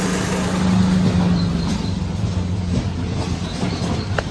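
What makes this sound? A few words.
car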